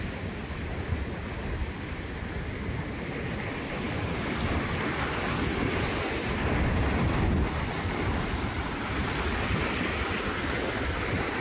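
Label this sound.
ocean waves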